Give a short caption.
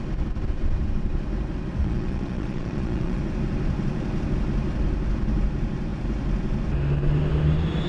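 LLY Duramax 6.6-litre V8 turbo-diesel pickup with a 64 mm turbo and straight pipe.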